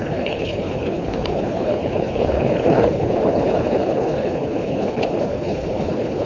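Wind buffeting the camera microphone over the rumble of a Commencal Meta AM mountain bike's tyres rolling across a bumpy dirt and grass track. A few sharp clicks from the bike come near the end.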